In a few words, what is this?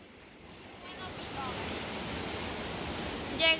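ocean waves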